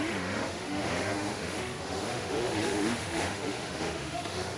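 Several motocross bikes racing past, their engines revving up and down in quick rising and falling pitches as the riders work the throttle, over a steady background din.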